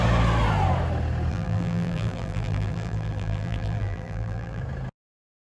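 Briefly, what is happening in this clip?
Diesel London taxi engine held at high revs while a rear tyre spins on the tarmac in a burnout.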